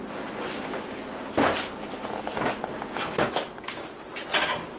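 A few sharp knocks and clicks, the loudest about one and a half seconds in: footsteps crossing to a wooden door, then its knob and lock being worked.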